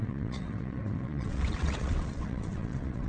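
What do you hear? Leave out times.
Airbus A350 heard from the cabin during landing: a steady low rumble of the Rolls-Royce Trent XWB engines and airflow on final approach.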